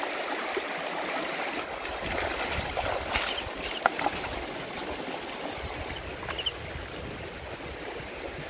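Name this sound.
river water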